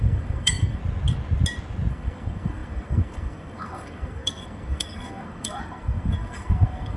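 A metal spoon clinks sharply against a ceramic soup bowl several times while bakso broth is spooned up and sipped, amid low, dull eating and handling sounds. A faint steady tone comes in about five and a half seconds in.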